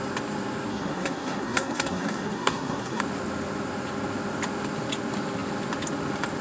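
Steady running noise of a vehicle driving slowly, heard from inside the cabin, with light clicks and rattles scattered through it.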